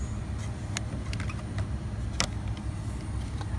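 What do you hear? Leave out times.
Light clicks and taps of a hand and fingernails against plastic blister-pack lip balm cards hanging on store display pegs, a few scattered taps, over a steady low rumble.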